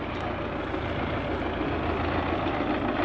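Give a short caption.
Diesel engine of a wheeled tractor with a front-loader bucket running steadily as the tractor works.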